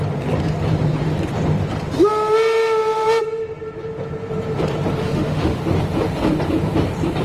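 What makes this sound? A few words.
steam train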